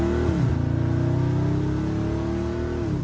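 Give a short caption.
Catless Dodge Charger Scat Pack's 6.4-litre HEMI V8 accelerating hard, heard from inside the cabin.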